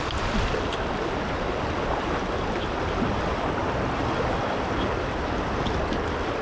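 Fast, turbulent river current rushing steadily past the rocks, with a few faint ticks in the second half.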